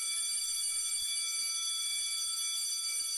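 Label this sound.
doorbell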